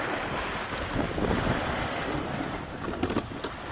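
Wind buffeting the microphone over sea waves washing against a rocky shore, with a few faint knocks near the end.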